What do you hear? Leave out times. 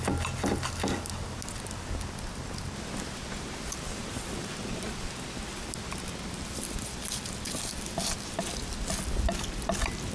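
Steak knife sawing through the seared crust of a thick ribeye.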